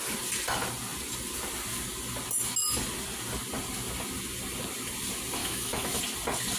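Food sizzling steadily in a pan on the stove, with a few light clicks and clinks of kitchen utensils; the loudest is a pair of sharp clinks about two and a half seconds in.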